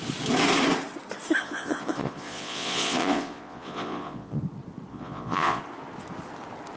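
A Christmas tree being pushed through a metal netting funnel: its branches and needles scrape and rustle against the funnel in two or three swells, with a few small clicks, then a single sharp knock about five seconds in.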